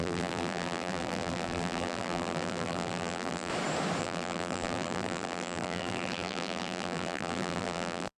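Steady rush of a swollen, fast-flowing river. The sound cuts out for a moment near the end.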